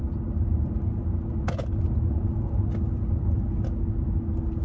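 Steady low rumble and hum of a running car heard from inside its cabin, with a few light clicks, the clearest about one and a half seconds in.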